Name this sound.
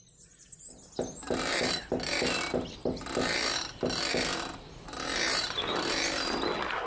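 truck engine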